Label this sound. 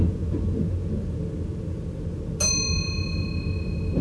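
train cab chime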